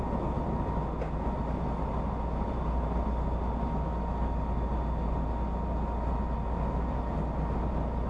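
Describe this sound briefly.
Odakyu 1000 series electric train running at a steady speed, heard from inside a motor car: a loud, steady rumble of wheels and running gear on the rails.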